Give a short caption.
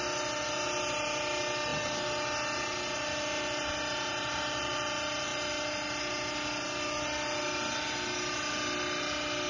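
Hydraulic power unit of a vertical cloth baler running with a steady hum and whine.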